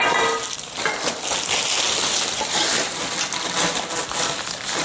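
Plastic and foam packaging wrapped around metal bed-frame parts being handled and pulled at, a steady crackling and crinkling.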